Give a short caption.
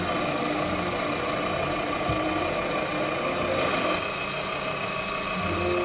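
Proxxon PD 250/e mini lathe running with a steady motor whine, its spindle turning brass rod under the cutting tool.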